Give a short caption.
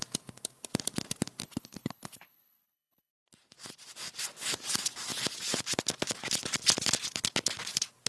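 Rats running.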